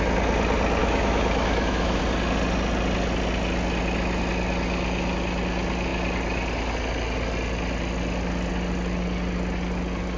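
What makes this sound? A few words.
truck engine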